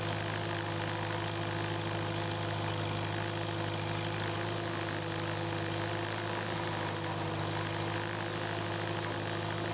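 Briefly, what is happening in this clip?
1951 Farmall H tractor's four-cylinder engine running steadily while driving, heard from the driver's seat close behind the upright muffler. The engine note holds even, with no change in speed.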